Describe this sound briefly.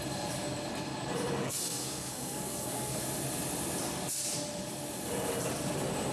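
TZ-DHX-N paper hand towel log saw cutting machine running: a steady mechanical whir.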